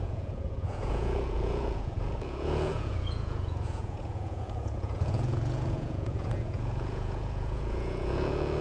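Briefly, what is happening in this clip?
Motor scooter's engine running as it is ridden slowly, heard from the handlebars with wind on the microphone.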